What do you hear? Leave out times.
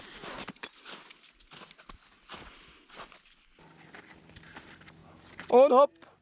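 Crampon-shod mountaineering boots crunching and scraping over glacier ice and snow, step after irregular step, with a few low rumbles.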